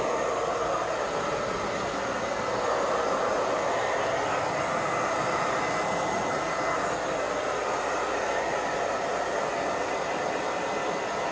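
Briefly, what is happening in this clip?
Handheld hair dryer running steadily, a loud rush of air with a faint high whine, swelling slightly now and then as it is moved over a wet dog's fur.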